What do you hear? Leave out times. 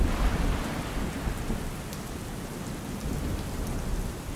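Steady rain with rolling thunder.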